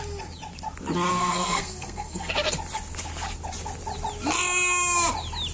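Bannur sheep bleating three times: a short faint bleat at the start, a lower bleat about half a second in, and a louder, higher bleat about four seconds in that lasts nearly a second and drops in pitch at the end.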